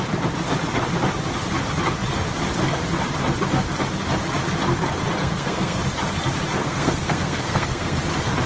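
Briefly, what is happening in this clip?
Syntron SyntroFlo vibratory crusher loading feeder running under load.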